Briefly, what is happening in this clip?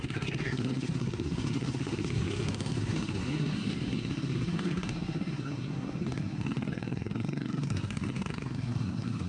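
Several modified-flathead dirt-track karts running on the track, their small engines droning continuously. The pitch shifts as the karts lap.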